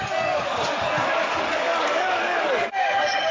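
Futsal ball kicked and bouncing on a wooden indoor court, with players' and spectators' voices calling out over it.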